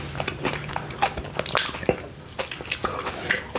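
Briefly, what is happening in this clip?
Close-miked eating of a cookie-dough mochi ice cream ball with chocolate filling: biting and chewing, with irregular sticky mouth and lip clicks.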